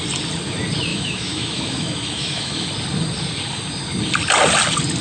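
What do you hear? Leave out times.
Water splashing as a hooked baung catfish thrashes at the surface and is scooped up in a landing net.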